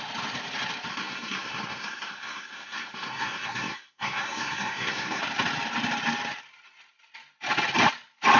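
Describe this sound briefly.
Electric woodworking power tool with a dust extractor attached, running and machining a wooden workpiece.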